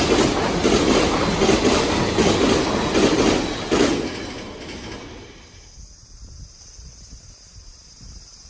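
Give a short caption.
Container freight train passing at speed, its wheels clattering over the rail joints in a fast, regular rhythm.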